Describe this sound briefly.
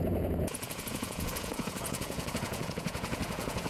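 Gyroplane engine and propeller running close up, with a steady low hum.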